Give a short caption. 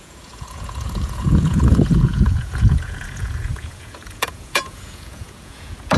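Liquid poured from a stainless steel French press into an enamel mug, its pitch rising as the mug fills. After the pour, a few sharp metallic clinks and a knock as the press is set down in the canoe.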